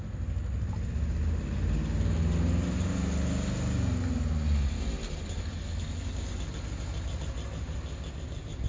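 A truck driving past on the road: its engine rumble builds, peaks about three to four seconds in with its pitch dropping as it passes, then fades away.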